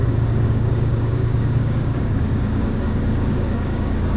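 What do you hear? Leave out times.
Forklift engine running under load as it pushes a cart of stacked lumber slabs into the kiln chamber, its low rumble rising and falling in pitch.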